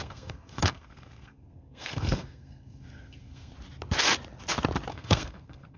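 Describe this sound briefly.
Handling noise from a phone being moved about in the hand: about eight scattered knocks.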